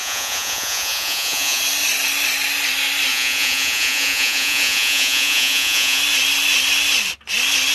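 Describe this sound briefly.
Cordless battery-powered grease gun running, its motor whining steadily as it pumps grease into the backhoe joystick's control valve.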